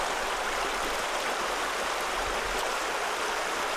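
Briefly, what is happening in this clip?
Shallow creek rushing steadily over rocks and stones.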